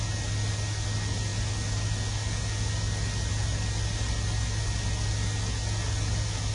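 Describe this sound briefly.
Steady low hum with an even hiss and a faint, thin high tone, unchanging throughout; no distinct events.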